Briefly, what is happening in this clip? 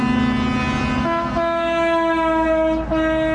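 Vehicle air horns blowing long held notes.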